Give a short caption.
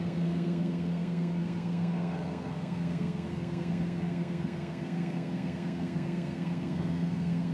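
Cabin noise of a small propeller plane: the engine and propeller drone steadily during the climb after take-off.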